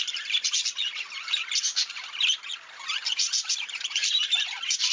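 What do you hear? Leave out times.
A flock of budgerigars chattering without a break, many birds calling at once in a dense, high-pitched mix of chirps and calls.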